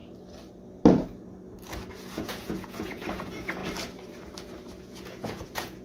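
A cloth damp with rubbing alcohol being rubbed over a glass pane: a faint, uneven rubbing with small clicks, starting about one and a half seconds in. Before it comes a single sharp knock about half a second in, the loudest sound, with another lighter knock near the end.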